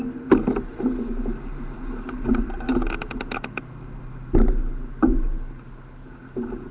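Riding noise from a bicycle on the move: a steady rumble with sharp knocks and rattles now and then. A short run of fast, even ticking comes about two and a half seconds in.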